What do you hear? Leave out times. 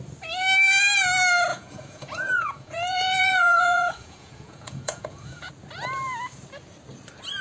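Cat meowing.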